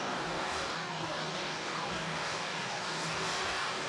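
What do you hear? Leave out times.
Liebherr R964 crawler excavator's diesel engine running steadily under working load, a constant hum over the clatter and noise of the machine at work.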